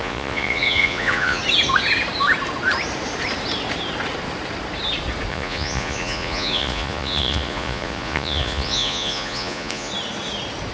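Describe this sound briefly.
Small birds chirping and calling, many short calls overlapping, over a steady background hiss.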